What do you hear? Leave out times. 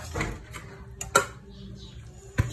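A metal utensil clinking and knocking against a stainless steel cooking pot as squid simmering in broth is stirred: a handful of sharp, irregularly spaced clinks.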